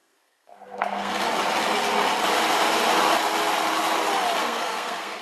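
Stand mixer motor running, its wire whisk beating a thick creamed butter, sugar and egg mixture in a stainless steel bowl. It starts about half a second in, runs steadily, and fades out near the end.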